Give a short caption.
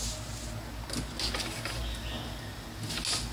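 Paper sewing-pattern pieces being folded and stuck together by hand: scattered soft clicks and paper rustles.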